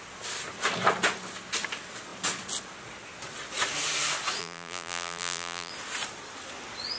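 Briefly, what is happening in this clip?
Scattered metal clicks, knocks and clinks of hand work on a small bench lathe: handwheels turned and parts of the headstock and chuck handled.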